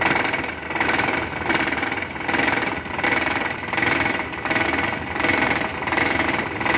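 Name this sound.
vibratory pile hammer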